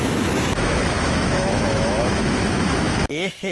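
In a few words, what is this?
river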